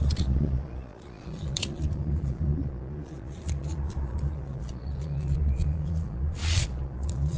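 Victorinox Fieldmaster pocketknife scraping shavings off a fatwood stick in a run of short, irregular scraping strokes, over a steady low hum.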